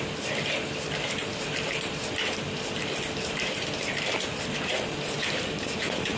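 Bull terrier licking a cat's fur: quick, irregular wet clicks and smacks of the tongue, several a second.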